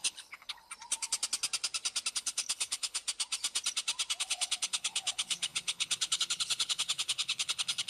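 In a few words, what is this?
dollarbird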